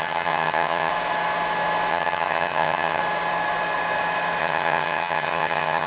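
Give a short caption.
Heat gun switched on.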